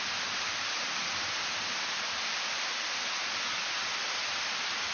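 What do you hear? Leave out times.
Waterfall: thin streams of water falling down a steep rock face and splashing onto the stone, an even, steady hiss.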